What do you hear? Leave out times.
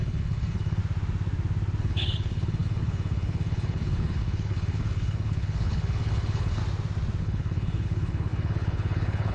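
Bajaj Dominar 400's single-cylinder engine and exhaust running steadily under way on a ride, a strong even low drone.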